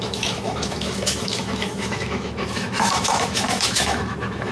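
A dog panting, with a few light clicks and knocks; the loudest come about three seconds in.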